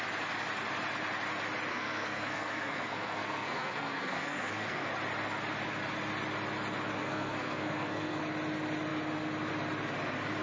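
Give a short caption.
Tractor engine running steadily, driving a PTO chaff cutter whose enclosed flywheel blades spin and chop fodder, a loud continuous mechanical din.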